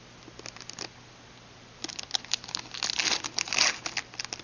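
Foil wrapper of a hockey card pack crinkling as it is opened by hand: a few faint crackles at first, then louder, denser crinkling from about two seconds in.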